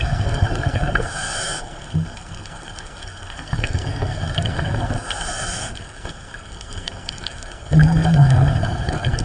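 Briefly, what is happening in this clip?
Scuba diver breathing through a regulator underwater.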